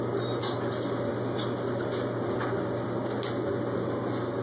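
Steady low room hum with a few faint, scattered light ticks.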